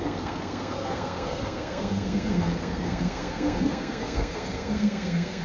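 Busy city street ambience: a steady rumble of traffic going by.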